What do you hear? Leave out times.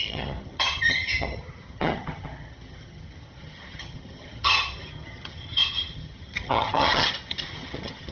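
A small toy ball clinking and knocking on a hard concrete floor as a cat fetches it: a scatter of light taps and clinks, some with a brief ring.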